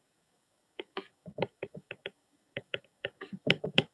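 Stylus tapping and scratching on a tablet screen during handwriting: a faint, irregular run of short, sharp clicks, one just after the start and then many in quick succession from about half a second in.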